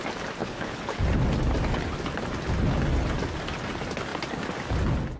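Rain falling in a dense crackling hiss, with a low rumble of thunder joining about half a second in; the sound cuts off suddenly near the end.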